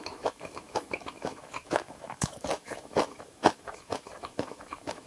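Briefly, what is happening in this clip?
Close-miked mouth sounds of eating Chapagetti black-bean noodles with green onion kimchi.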